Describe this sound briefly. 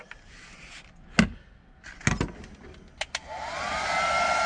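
A few sharp clicks and snips of scissors trimming plastic.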